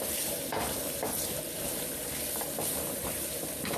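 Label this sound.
frying pan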